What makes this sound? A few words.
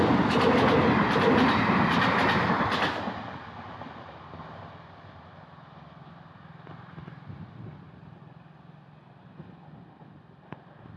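train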